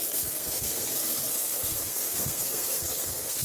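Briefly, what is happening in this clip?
Salmon steaks sizzling on a hot grill grate, with a few sharp clinks and scrapes of metal utensils against the grate.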